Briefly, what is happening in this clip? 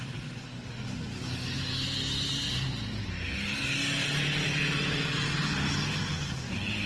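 Off-road 4x4 engines running under heavy load as they drive through deep mud.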